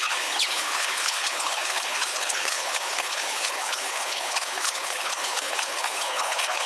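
Steady mechanical rattling and clattering, made of many quick irregular clicks over a constant noisy rumble.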